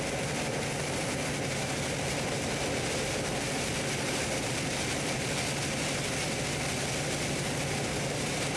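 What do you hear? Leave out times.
Steady drone heard inside a vehicle driving on a wet highway in hard rain: engine and tyre noise mixed with rain hitting the body.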